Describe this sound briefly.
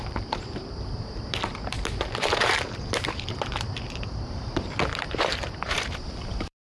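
Irregular clicks, taps and rattles of a clear plastic lure box being handled and opened close by, with a steady high insect buzz behind.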